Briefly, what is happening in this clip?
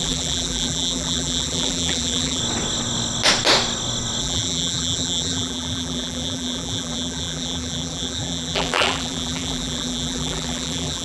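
Steady night-time chirping of crickets, broken by three sharp knocks.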